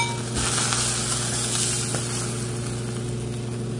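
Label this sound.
sizzling meat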